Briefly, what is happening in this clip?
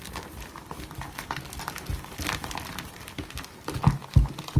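Fluffy pink slime being stirred and folded in a bowl with a utensil: many small, irregular sticky clicks and pops.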